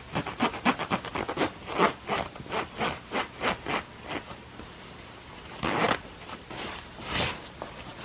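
Metal jeans zipper being run up and down in a quick series of short rasps, its teeth freshly rubbed with candle wax, then two longer rasps later on.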